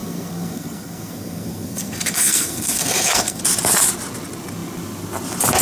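Paper and plastic packaging being handled and rustled, with several short bursts of crinkling starting about two seconds in and another near the end, as a folded paper instruction sheet is taken out and opened.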